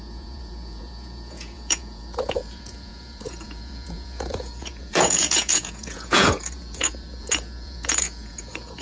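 Light metallic clinks and knocks from metal parts or tools being handled, spaced about a second apart, the loudest cluster about four and a half seconds in, over a steady low hum.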